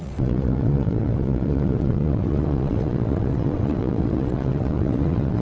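Airliner cabin noise heard from a seat inside the plane: a steady, loud, low rumble of engines and airflow, starting abruptly about half a second in after a quieter moment.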